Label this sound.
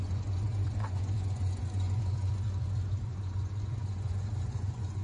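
truck engine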